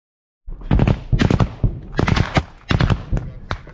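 Automatic gunfire in short bursts of rapid cracks, starting just under a second in and coming in several strings, each with a brief ringing tail.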